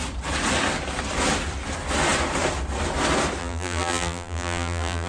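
Fabric of a folded inflatable paint booth and its carry bag rustling and swishing in a run of irregular strokes as it is pulled out of the bag and handled.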